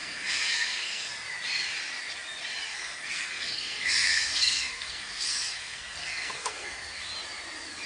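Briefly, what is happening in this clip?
A flock of wading birds calling: a continuous chatter of many short, overlapping high calls, louder in places, over a steady faint hiss.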